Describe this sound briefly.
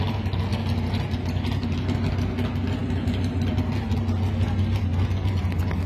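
GTO race car's engine idling steadily.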